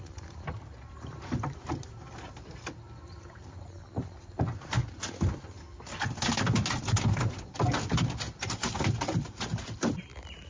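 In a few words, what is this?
fish flapping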